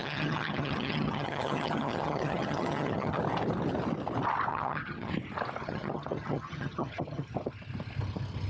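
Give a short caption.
Wind rushing over the microphone of a moving KTM 1290 Super Adventure S, with the bike's V-twin engine running underneath.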